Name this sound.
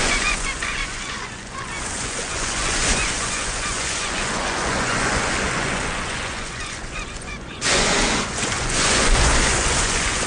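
seabirds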